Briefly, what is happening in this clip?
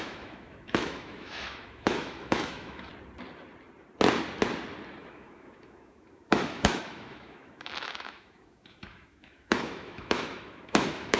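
Aerial firework shells bursting in steady succession.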